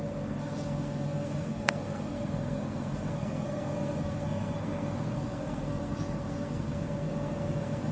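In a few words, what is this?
background hum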